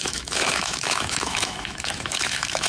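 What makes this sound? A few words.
plastic wrapper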